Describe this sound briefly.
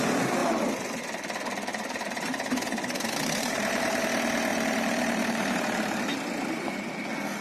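Small diesel tractor engine running steadily with a rattling, knocking clatter as it works a front-loader bucket. A few sharp knocks stand out along the way.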